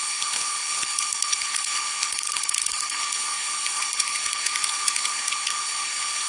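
Chef's knife chopping a shallot on a plastic cutting board: scattered light taps, then a quick run of about ten rapid chops about two seconds in, then sparser taps as the shallot is minced. A faint steady hum sits underneath.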